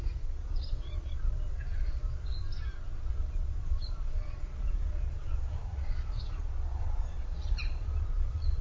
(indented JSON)
{
  "title": "ooij, hotel garden",
  "date": "2011-11-04 15:18:00",
  "description": "Early Fall. Walking in the garden of the Oortjeshekken Hotel in the early morning. The sound of several bird voices including wild gooses that gather on a nearby meadow. In the distance church bells and the sound of planes and traffic passing by\ninternational village scapes - topographic field recordings and social ambiences",
  "latitude": "51.86",
  "longitude": "5.93",
  "altitude": "14",
  "timezone": "Europe/Amsterdam"
}